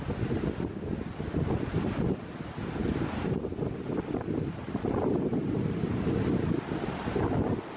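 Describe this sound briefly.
Wind buffeting the microphone in uneven gusts, over the rushing of a river running through boulders and rapids. It is loud throughout.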